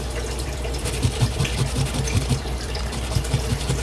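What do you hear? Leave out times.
A coin scratching the coating off a scratch-off lottery ticket: short scrapes in irregular spurts, over a steady low hum.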